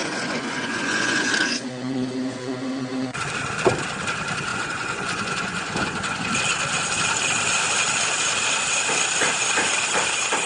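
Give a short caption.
Workshop power tools at work on wood.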